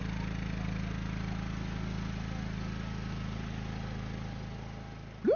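Old tractor engine running steadily, easing off slightly toward the end. Near the end come two quick rising toots.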